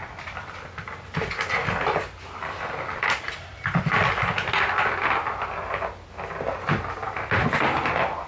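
Scattered knocks, taps and scratches as two kittens scramble over a plastic ball-track cat toy and the laminate floor around it, the sharpest knock about three quarters of the way through.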